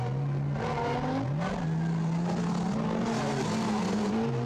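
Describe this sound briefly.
Drift car engine, heard from inside the cabin, revving hard and rising and falling in pitch again and again through the slides, with tyres squealing.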